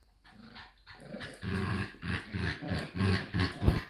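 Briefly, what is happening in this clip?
An adult Shiba Inu and a Shiba Inu puppy growling together in play while tugging at a rope toy, in low, rattling bursts.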